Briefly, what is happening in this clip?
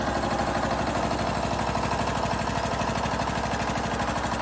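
Single-cylinder Petter-type diesel engine of a 7.5 kVA self-start generator starting on its electric starter.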